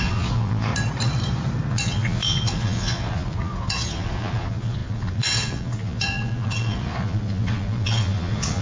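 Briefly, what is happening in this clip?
Metal spoon clinking and scraping against a ceramic bowl while eating, in scattered light clinks.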